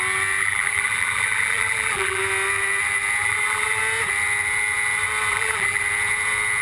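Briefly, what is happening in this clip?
BMW S1000RR superbike's inline-four engine at racing speed, heard from the onboard camera.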